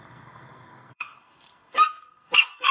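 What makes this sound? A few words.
puppy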